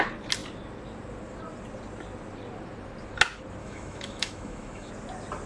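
A few short, sharp clicks and taps from an iPhone 7 display being handled and pressed against the phone's housing while it is fitted, over a faint steady hiss.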